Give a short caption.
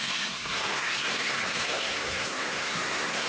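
Bathtub tap running, a steady stream of water splashing into an empty tub.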